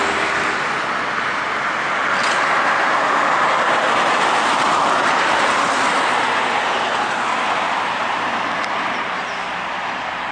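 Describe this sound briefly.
Street traffic: cars and electric trolleybuses passing one after another, the tyre and road noise swelling and fading with each pass.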